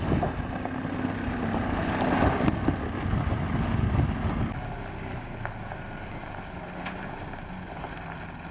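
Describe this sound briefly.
Wind buffeting the microphone over a ute's engine as a Ford Ranger PX crawls along a rutted dirt track.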